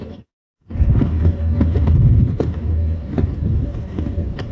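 Scattered clicks and knocks of hand work on a pickup's dashboard and steering column, over a low steady hum. The sound cuts out completely for a moment about half a second in.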